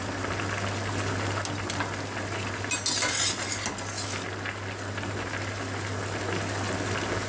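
A pot of salted water at a rolling boil on a gas hob, bubbling steadily, while a metal slotted spoon stirs and clinks against the steel pot as blanched borage leaves are lifted out. About two and a half seconds in there is a brief, brighter hissing splash.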